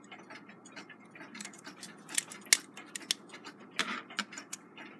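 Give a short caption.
Irregular small metallic clicks and taps from the brass clock-movement plate and wheel arbors being handled and nudged as their pivots are worked into the plate holes.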